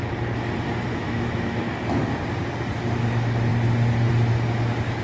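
Electric commuter train pulling slowly into a station platform, a steady low hum that grows louder about three seconds in as it comes closer.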